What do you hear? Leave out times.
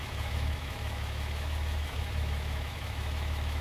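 1937 Hudson Terraplane pickup engine idling steadily.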